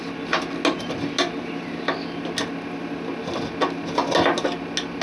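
A screwdriver turning out the cover screw of a burglar alarm control panel: a dozen or so light, irregular clicks and ticks, more of them in the second half, over a faint steady hum.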